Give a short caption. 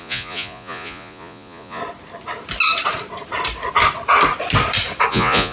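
Dog giving short, high-pitched whines in scattered groups of a few at a time while tugging on a toy.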